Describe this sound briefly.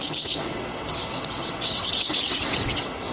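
A flock of house martins twittering: many high, dry chirrups overlapping in a dense chatter that swells and thins out in waves several times.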